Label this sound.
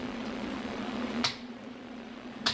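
hand tools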